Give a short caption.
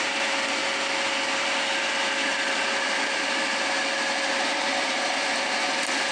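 WS 15 bench drill running idle: a steady motor and spindle hum with a constant whine.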